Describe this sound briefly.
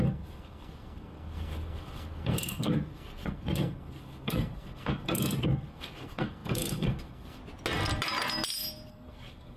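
Metal clicks and clinks from a wrench cranking the forcing bolt of a ball joint puller on a Honda Civic's upper ball joint.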